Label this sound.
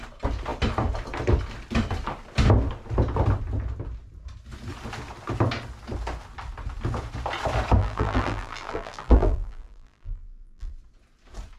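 rake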